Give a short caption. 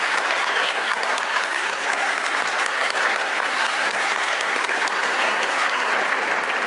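Audience applauding.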